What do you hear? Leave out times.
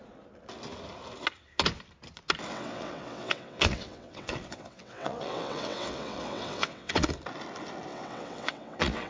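Skateboard wheels rolling on asphalt, broken by a dozen or so sharp pops, clacks and board slaps as tricks are attempted and landed.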